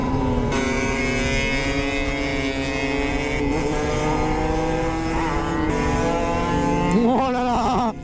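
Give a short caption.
Small two-stroke 50cc dirt bike engine, stock, heard from on the bike while riding. It revs up hard.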